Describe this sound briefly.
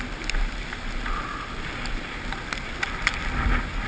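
Snow hissing and scraping under a rider sliding downhill, with wind rumbling on the action-camera microphone.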